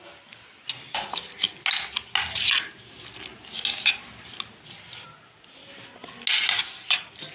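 Metal spoon clinking against a steel bowl while egg is stirred into chopped vegetables, in irregular clusters of sharp clinks with short pauses between.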